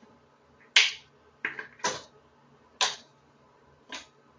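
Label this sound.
smacks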